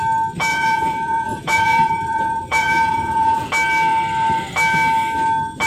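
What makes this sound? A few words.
crossing bell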